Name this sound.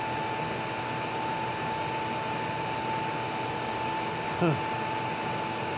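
shop vac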